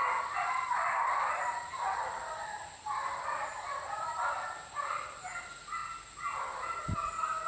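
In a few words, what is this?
dog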